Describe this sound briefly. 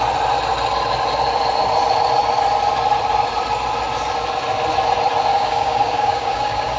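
Model train passing: a sound-equipped diesel locomotive's engine sound runs steadily, its pitch wavering slightly, as the passenger cars roll along the track.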